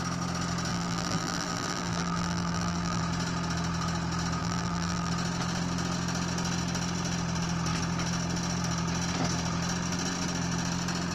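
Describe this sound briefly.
Diesel engine of a JCB 3DX backhoe loader running steadily as it digs mud and loads a tractor trolley, its note shifting slightly a couple of times with the load, with a few faint knocks.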